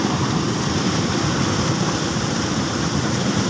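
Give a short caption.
Loud, steady rush of fast-flowing river water tumbling and foaming over rocks.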